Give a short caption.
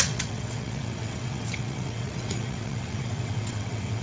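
Steady low machine hum of a room appliance.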